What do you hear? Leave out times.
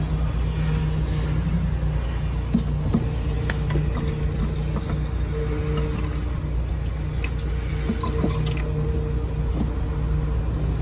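Steady low background hum.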